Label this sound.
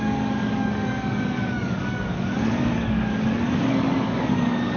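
forklift engine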